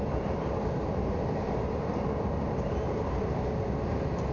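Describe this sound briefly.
Electric train running, heard from inside the driver's cab: a steady rumble of the wheels on the rails with a hum from the motors.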